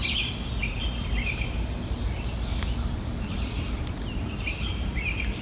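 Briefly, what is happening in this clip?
Small birds chirping and singing in short repeated phrases, over a steady low background rumble.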